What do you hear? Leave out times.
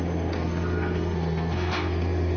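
Komatsu PC45MR mini excavator's diesel engine running steadily while it works its hydraulics, its note strengthening and easing as it swings and digs. Scattered knocks and scrapes as soil drops into the dump truck's steel bed early on and the bucket bites into the earth.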